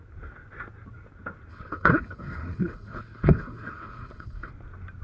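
Aluminium extension ladder with a rope halyard being handled, with rustling and scraping throughout. Two sharp knocks stand out, about one and a half and three seconds in.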